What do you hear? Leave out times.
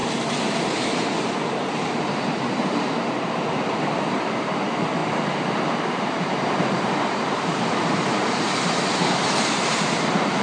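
Shinkansen bullet train pulling out of a station platform and accelerating, its running noise growing steadily louder.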